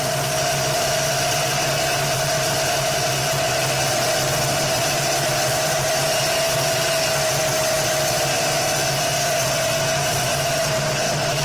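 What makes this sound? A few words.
buggy engine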